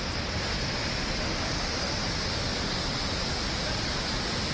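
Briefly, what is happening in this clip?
Broad, low waterfall and the white-water rapids below it: a steady, unbroken rush of water crashing over rock ledges.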